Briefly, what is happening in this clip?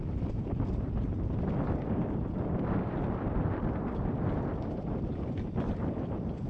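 Wind rushing over a helmet-mounted camera's microphone, mixed with the rumble and rattle of a Scott Gambler downhill mountain bike's tyres and frame over rocky, leaf-covered singletrack. One sharp clack late on.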